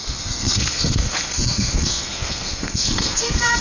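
Irregular low thuds and rumble, with a child's short vocal sound rising in pitch near the end.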